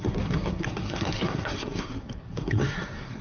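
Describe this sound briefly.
Knocks and clatter of anchoring gear being handled on a jet ski.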